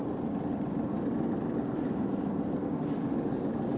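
Boat engine running steadily, a constant low hum heard from on board.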